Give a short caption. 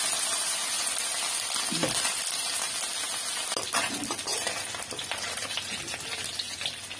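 Food sizzling as it fries in a metal wok, stirred with a slotted metal spatula that scrapes and clicks against the pan at irregular moments over a steady hiss.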